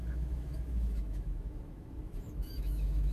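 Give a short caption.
Low road and engine rumble of a moving car, heard from inside the cabin.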